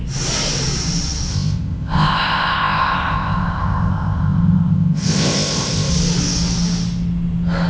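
A woman's slow, deep breaths, about four long breaths in and out, each a soft rushing hiss of air lasting two to three seconds. A faint steady low hum runs underneath.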